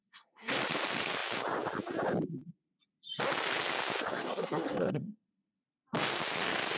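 A large group of schoolchildren reciting a Hungarian poem in unison, harsh and distorted from overloading the microphone. The recitation comes in three phrases of about two seconds each, with short pauses between them.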